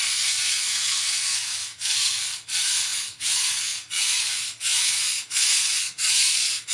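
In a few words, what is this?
robot motor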